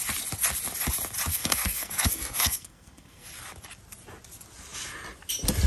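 Pokémon trading cards being slid one behind another in the hand, a run of faint flicks and ticks for about three seconds, then near quiet, then a few more ticks and a sharper tap near the end.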